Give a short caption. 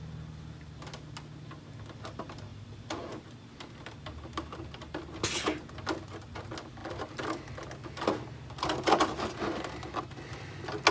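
Irregular clicks, taps and rattles of small screws and a hand hex driver working on a plastic RC car body and splitter as screws are fitted, over a steady low hum.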